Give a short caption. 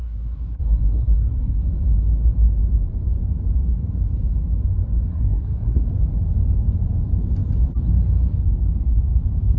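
Car cabin noise while driving.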